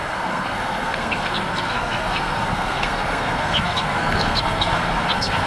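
Newly hatched bald eagle chick peeping: many short, high chirps in quick succession, thickest in the middle, over a steady hiss.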